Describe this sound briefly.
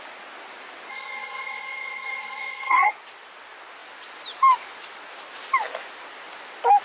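Insects, crickets or cicadas, chirring steadily in a high tone.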